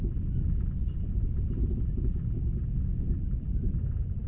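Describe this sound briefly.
Steady low rumble of a Mugunghwa passenger train running at about 140 km/h, heard from inside the carriage.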